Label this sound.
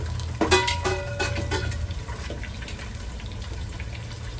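frying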